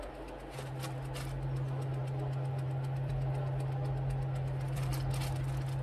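A steady low hum from a motor or electrical appliance, with a few faint clicks about half a second in and again near the end.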